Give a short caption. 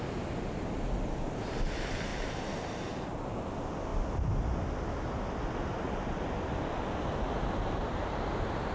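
Surf washing onto a beach in a steady roar of noise, with wind gusting over the microphone in uneven low rumbles.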